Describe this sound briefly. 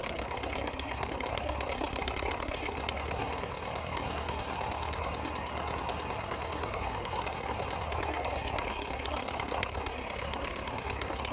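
1927 Model T Ford homemade tractor's four-cylinder flathead engine running steadily while the tractor pulls a plow through garden soil.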